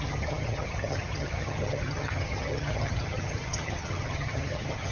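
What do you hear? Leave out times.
Steady rain falling: a continuous even hiss with occasional sharp ticks of drops striking something.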